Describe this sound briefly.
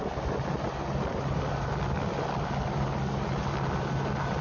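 Air-ambulance helicopter coming in to land: steady rotor and turbine noise as it descends and hovers low over the field.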